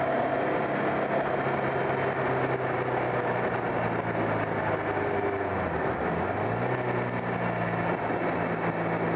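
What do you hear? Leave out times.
Turbocharged Volkswagen Beetle's engine driven hard around a circuit, heard on board.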